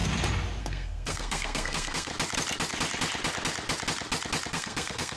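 A single heavy rifle shot with a long, echoing tail, then from about a second and a half in a rapid, even string of rifle shots at about six a second that cuts off suddenly.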